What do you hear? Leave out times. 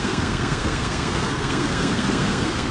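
Loud, steady wind rushing over the microphone of a motorbike riding at speed, with the bike's running and tyre noise mixed in beneath it.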